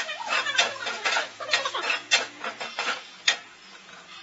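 Steel spoon clicking and scraping against a stainless-steel kadai as diced potatoes are stirred: faint, irregular clicks about every half second, dying away in the last second.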